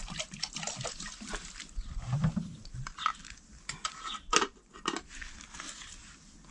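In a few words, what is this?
water pouring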